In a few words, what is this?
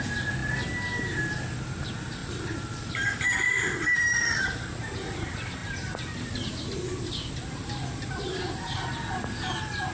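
rooster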